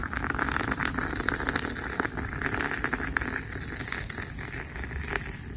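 Hot water pouring from a metal pot into an AeroPress of coffee grounds, a steady trickle that eases off about two-thirds through. A wood fire crackles in a small titanium stove, and insects trill in a fast, even pulse.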